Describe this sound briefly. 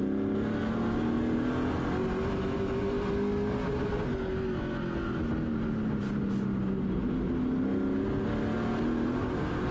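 Race truck's engine heard from inside the cockpit, lapping a short oval.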